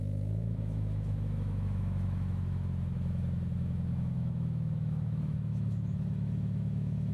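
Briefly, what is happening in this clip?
Subaru-built FA20 flat-four boxer engine of a Scion FR-S idling after a cold start, heard at the tailpipes through an Invidia N1 cat-back and catless front pipe with no cats or resonators.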